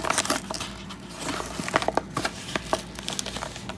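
Yellow padded paper envelope crinkling and rustling in the hands as it is opened and a wrapped pack of cards is slid out, with irregular crackles that are thickest in the first second.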